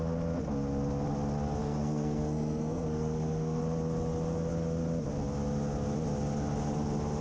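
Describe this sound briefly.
KTM 890 parallel-twin engine of a racing sidecar outfit running hard at high revs, heard onboard over rushing wind. It holds an almost steady pitch.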